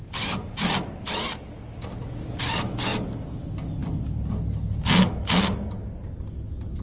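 Red cordless Milwaukee power tool run in short bursts on a fitting, about seven squeezes of the trigger in three groups, the loudest near the end, over a low steady hum.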